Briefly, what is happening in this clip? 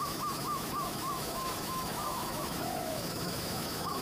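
A bird calling.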